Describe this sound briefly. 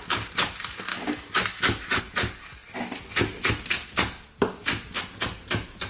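Kitchen knife chopping spring onions on a wooden chopping board.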